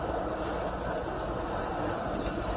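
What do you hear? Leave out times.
Chicago 'L' Green Line train running at speed on elevated track: a steady rumble of wheels on the rails.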